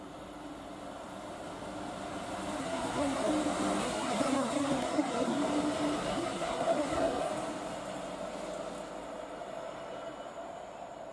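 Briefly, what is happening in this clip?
Colas Rail Freight Class 66 diesel-electric locomotive, its EMD two-stroke V12 engine, passing through a station.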